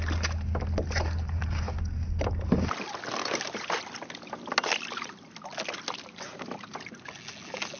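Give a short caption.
Water sloshing and trickling around a kayak, with scattered knocks and splashes.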